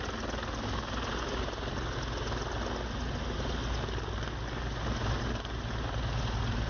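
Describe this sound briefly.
Mil Mi-24 attack helicopter flying low, its rotor and turbine engines running at a steady level throughout.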